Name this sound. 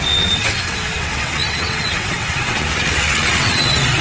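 traffic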